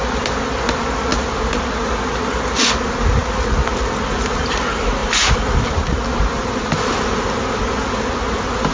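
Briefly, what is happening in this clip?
Honeybees buzzing around an open hive.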